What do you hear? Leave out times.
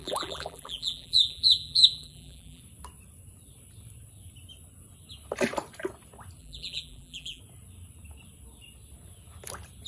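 Ducklings peeping in several short runs of high calls.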